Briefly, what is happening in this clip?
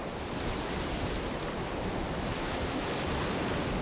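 Whitewater rapids rushing and splashing around an inflatable kayak, a steady, unbroken noise of churning river water.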